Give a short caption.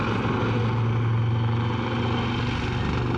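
AgustaWestland AW159 Wildcat helicopter flying a display manoeuvre, with loud, steady rotor chop and the sound of its twin turboshaft engines.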